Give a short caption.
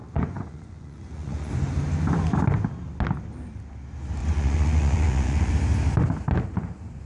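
Aerial firework shells bursting: a string of sharp booms at uneven intervals, several coming in quick clusters of two or three.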